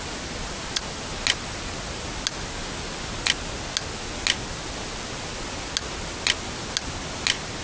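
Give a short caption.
Computer mouse button clicking.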